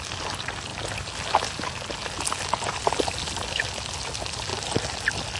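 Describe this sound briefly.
Open wood fire crackling with scattered sharp clicks over a steady liquid pouring sound.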